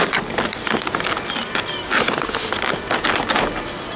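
A plastic protein-powder pouch crinkling and rustling as it is handled, in a string of irregular crackles.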